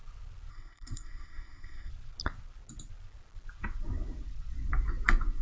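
Computer mouse clicking, about half a dozen separate clicks that come closer together in the second half, over a low hum: points being placed with a drawing tool.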